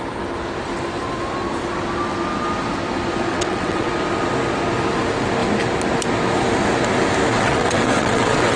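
An ICE high-speed train's power car drawing in, its running noise growing steadily louder as it approaches. A thin steady whine comes in about a second in, and there are a few faint clicks.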